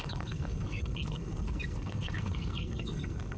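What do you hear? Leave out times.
Rabbits chewing unhusked rice grains close to the microphone: a steady, dense dry crunching. Chicks peep repeatedly over it.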